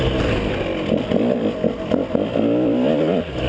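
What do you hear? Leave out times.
KTM 150XC two-stroke single-cylinder dirt bike engine being ridden on and off the throttle.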